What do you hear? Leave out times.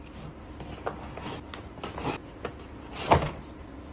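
Hands handling cosmetics packaging: plastic lip-gloss tubes and small cardboard skincare boxes being picked up, set down and opened, giving scattered taps, clicks and rustles.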